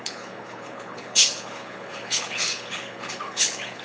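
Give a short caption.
Budgerigars chirping and giving short, sharp squawks at irregular intervals while they scuffle over food.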